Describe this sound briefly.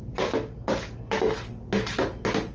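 A utensil knocking and scraping against a bowl as seafood filling is scooped out into a foil parcel.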